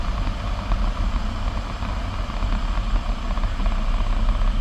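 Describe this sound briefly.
Cessna 208B Grand Caravan's turboprop engine and propeller heard inside the cockpit on approach to landing.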